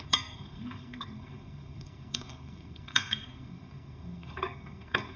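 Close-up chewing and mouth sounds of someone eating a mouthful of rice and milkfish. A few sharp clicks of a spoon and fork against the plate are spread through it.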